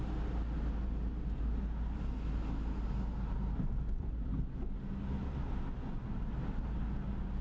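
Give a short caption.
Moving car heard from inside the cabin: a steady deep rumble of engine and road, with a low engine hum.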